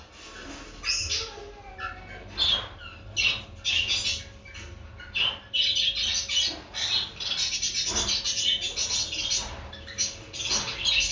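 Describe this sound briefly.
Budgerigars chirping and chattering in a string of short, high calls.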